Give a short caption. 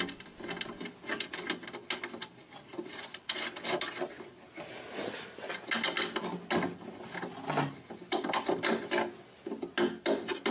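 Small metal clicks and scraping as bolts and leveling screws on a router table's insert plate are turned by hand and with a hex key.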